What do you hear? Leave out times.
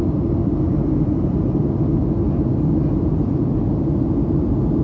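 Steady, low cabin rumble of a Boeing 737 in flight, from the engines and the airflow over the fuselage as heard at a window seat.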